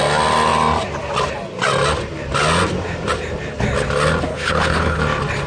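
Trabant's two-cylinder two-stroke engine running through an experimental expansion-chamber exhaust, revving up and dropping back several times in quick succession before holding a steadier pitch.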